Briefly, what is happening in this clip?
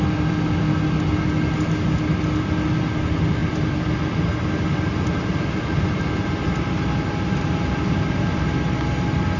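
Mercedes-Benz Citaro C2 LE Ü city bus with its OM 936 six-cylinder turbo diesel running, a steady rough, rattling rumble.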